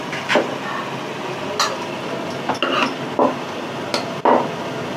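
Metal spatula clinking and scraping against a steel kadai while stirring a thick frying masala: about eight irregular sharp knocks spread across a few seconds.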